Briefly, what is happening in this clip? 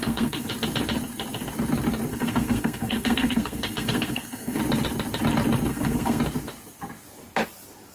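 Spinning wheel running as yarn is spun: a low steady hum with rapid fine clicking that comes in waves.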